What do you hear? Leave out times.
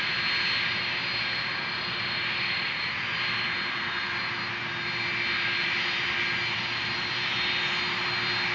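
Airbus A330-200's twin turbofan engines at taxi power as the airliner rolls toward the runway lineup: a steady jet whine with a few held tones.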